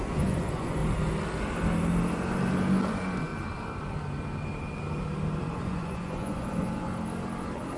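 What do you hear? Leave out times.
Motorcycle riding in dense city traffic: its own engine running under way amid the drone of surrounding cars and motorcycles, the engine note rising and falling as it pulls away.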